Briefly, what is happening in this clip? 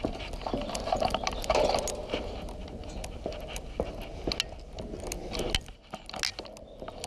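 Footsteps climbing a steel outdoor staircase: an irregular run of clanks and knocks on the metal treads.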